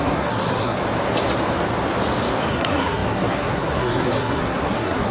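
Steady outdoor background noise with a few faint, short bird chirps scattered through it, and a single sharp click about two and a half seconds in.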